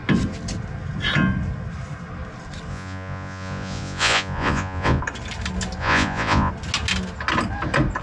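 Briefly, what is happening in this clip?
Hydraulic floor jack being pumped by its long handle to raise a truck's lower control arm.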